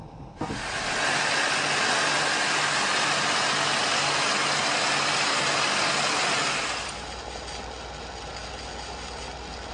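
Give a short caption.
Car engine running with a steady hiss, its loudness stepping up and down abruptly a few times.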